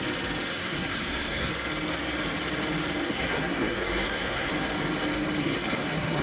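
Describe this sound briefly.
Wood lathe running with a steady hum while a turning tool cuts into a spinning spalted beech bowl, hollowing out its inside.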